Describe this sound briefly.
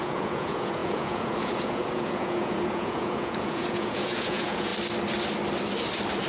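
Breath blown in short bursts onto a smouldering tinder nest of paper tissue, lit from char cloth, to coax it into flame.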